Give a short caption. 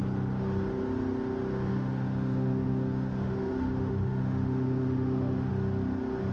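Tour boat's engine running steadily under way, a loud, even low drone, with the hiss of water churning in the wake.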